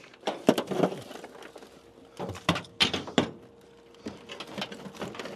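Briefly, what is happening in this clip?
Broken rock and dirt being scraped and shoved by hand across a car's steel roof, with scattered knocks and clatters of falling chunks.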